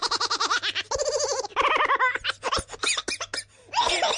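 Laughter: several short bursts of giggling and chuckling with brief gaps between, over a faint steady hum.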